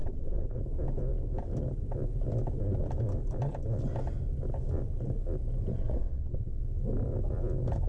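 Cab noise of a Chevy Colorado ZR2 pickup driving slowly on a dirt trail: a steady low rumble with frequent small knocks and crackles as the tyres roll over loose dirt and rocks.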